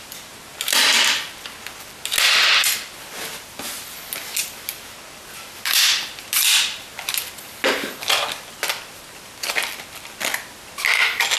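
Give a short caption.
Hand-squeezed staple gun firing staples through upholstery fabric into a seat base: a dozen or more sharp snaps at irregular intervals, some in quick pairs, with short pauses between while the fabric is pulled tight.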